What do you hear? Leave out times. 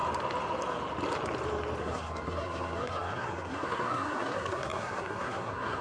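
Sur-Ron X electric dirt bike riding along a dirt trail: a steady motor and chain whine that wavers and sags slightly in pitch with speed, over tyre noise, with scattered clicks and rattles from bumps in the trail.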